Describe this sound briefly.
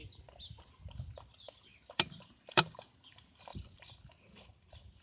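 Several puppies eating.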